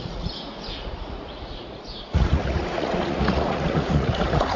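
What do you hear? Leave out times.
River water rushing and splashing around a kayak as it runs through a riffle.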